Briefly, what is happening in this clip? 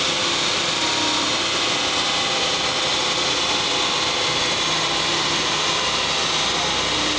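Car engine running under load on a chassis dynamometer's rollers, a loud, steady mix of engine and roller noise through a dyno run.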